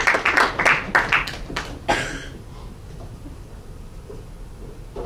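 Audience clapping at the end of an improv scene, individual claps distinct, dying away about one and a half seconds in and leaving quiet room tone.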